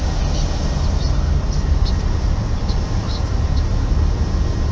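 Steady, loud low rumble of outdoor background noise, with a few faint, short high chirps scattered through it.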